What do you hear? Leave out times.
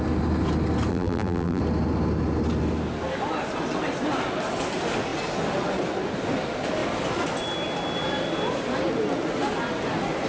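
Steady cabin drone of a Boeing 787 airliner in flight, low and even.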